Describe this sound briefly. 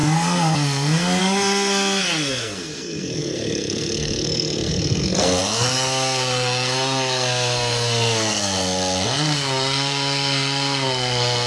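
Electric saw cutting neem tree wood, its motor pitch rising and falling over and over as it cuts.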